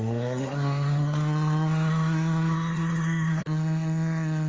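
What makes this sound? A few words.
chainsaw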